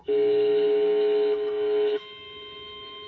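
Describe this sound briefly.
Emergency Alert System tones over FM radio.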